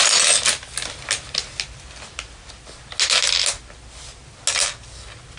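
Plastic Lego bricks clicking and clattering as they are tipped out and sorted by hand on a hard board, with a short crinkle of a plastic parts bag at the start. Sharp separate clicks come scattered through, the loudest about two and a half seconds in.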